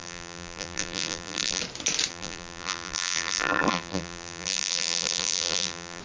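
Small aspirin tablets clicking and clattering as they are handled and dropped back into the bottle. There are scattered clicks at first and a couple of louder clatters midway, then a dense rattle lasting about a second near the end as a handful goes into the bottle.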